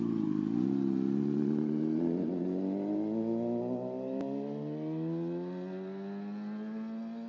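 2011 Kawasaki ZX-6R's inline-four engine through an M4 GP slip-on exhaust, pulling away hard and fading as the bike rides off. The engine note dips briefly about half a second in, then climbs steadily for several seconds and drops sharply near the end.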